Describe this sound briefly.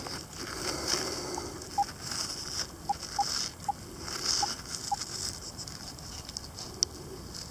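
Gloved fingers handling a small soil-caked enamel badge close to the microphone: irregular rustling, scratching and light crackling.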